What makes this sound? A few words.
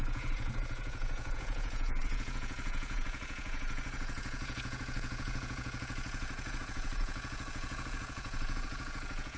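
quad engine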